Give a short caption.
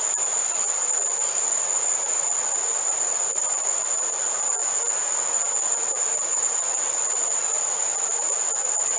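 Steady, high-pitched insect trill of the cricket kind, one continuous unchanging tone.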